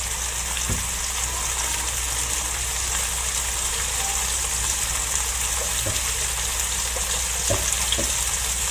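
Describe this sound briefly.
Tofu cubes frying in oil in a nonstick wok.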